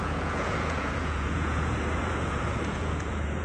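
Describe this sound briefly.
Steady outdoor background rumble and hiss that slowly swells and fades, like nearby road traffic or wind on the microphone.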